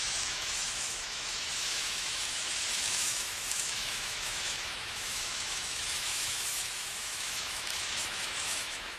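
Steady static hiss with no distinct impacts or other events; it grows quieter near the end.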